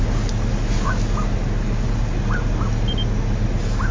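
Steady low mechanical hum of an idling engine. Faint short rising chirps come in pairs, about every second and a half.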